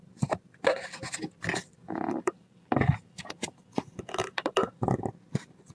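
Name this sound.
kitten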